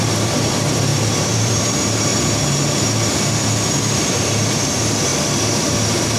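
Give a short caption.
Hot rolling mill running: a loud, steady industrial drone from the roll stands and their drives as red-hot steel bar passes through, with a low hum and a thin high whine.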